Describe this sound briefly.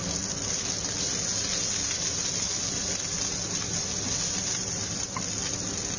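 Green chillies and curry leaves sizzling in hot oil in a frying pan, a steady loud hiss.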